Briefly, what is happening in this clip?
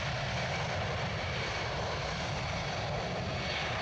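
Boeing 757-200 jet engines at takeoff thrust during the takeoff roll, a loud, steady roar.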